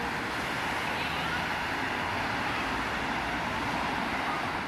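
City street traffic: cars passing on a busy road, a steady rush of tyre and engine noise.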